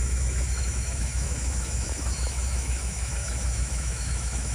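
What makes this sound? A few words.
insects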